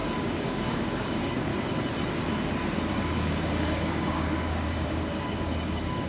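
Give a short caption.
Steady rumble and hum of a train standing at a station platform, its electric locomotive and coaches running, with a faint steady tone.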